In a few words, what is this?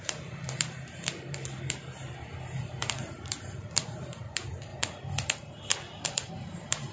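cat claws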